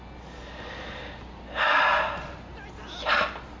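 A person's sharp gasp about halfway through, followed a little over a second later by a shorter breath.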